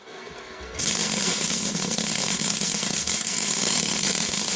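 Argon-shielded electric welding arc from a 200-amp welder working on steel box-section: a steady hiss with a low hum underneath, starting about a second in and cutting off suddenly at the end.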